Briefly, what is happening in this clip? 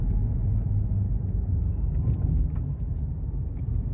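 Steady low rumble of a moving car's engine and tyres heard from inside the cabin, with a few light clicks and rattles.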